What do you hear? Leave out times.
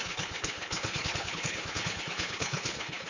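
Small lawn-mower engine of a homemade riding cart running loudly as it is driven.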